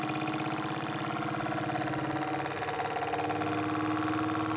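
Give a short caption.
Small electric motor spinning the LED rotor of a persistence-of-vision magnet pole display, a steady hum made of several tones.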